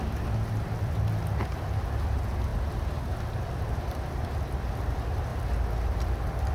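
Sleet and rain falling, a steady patter with scattered sharp ticks of ice pellets landing, over a low steady rumble.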